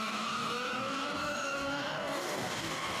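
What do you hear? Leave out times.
Nissan 200SX S14 drift car sliding sideways on the throttle: its engine revving up and down under a steady hiss of spinning, sliding tyres.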